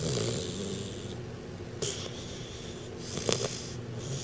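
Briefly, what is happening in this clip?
A 12-week-old American Bulldog puppy snoring in his sleep.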